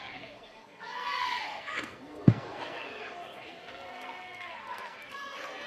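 Ballpark crowd chatter and calls, with one sharp smack about two and a half seconds in: a fast-pitch softball striking the batter.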